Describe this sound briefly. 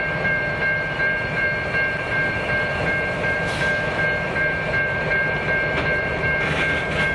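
Diesel-electric freight locomotives running at low speed while shunting: a steady engine rumble with a constant high-pitched whine held throughout.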